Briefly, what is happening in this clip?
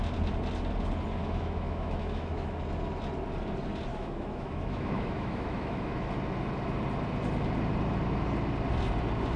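Setra S 415 NF city bus heard from inside the passenger cabin, its diesel engine running with a steady low drone.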